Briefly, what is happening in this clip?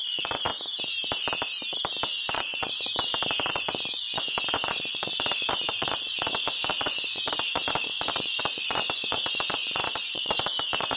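A 750-shot Saturn missile battery firing rapidly and without pause: many overlapping shrill whistles, each falling in pitch, over dense pops and cracks.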